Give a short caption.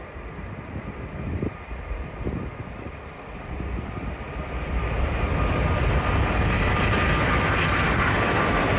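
Four-engine Airbus A380 jet airliner at takeoff power: a deep rumble with a steady whine above it, building as the aircraft rolls and climbs out.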